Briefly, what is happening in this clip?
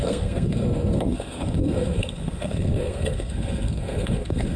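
Nordic skiing on a snowy trail: skis swishing over the snow and ski poles planting in short irregular clicks, over a steady low rumble of wind and movement on the body-worn microphone.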